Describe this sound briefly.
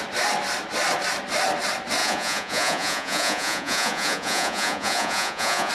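Japanese handsaw made for green oak cutting through a redwood beam by hand, in quick, even strokes.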